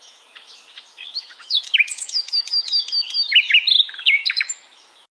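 Male indigo bunting singing: a run of high, sharp whistled notes, many given in pairs or quick repeated series. It grows louder about one and a half seconds in, then stops abruptly.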